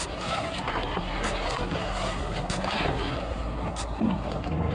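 Kayak paddle strokes, the blades splashing into the water about once a second, over water lapping at the plastic hull. Wind rumbles steadily on the microphone.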